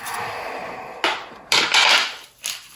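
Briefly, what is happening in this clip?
Handling noises from a plastic model fuselage being turned in the hand.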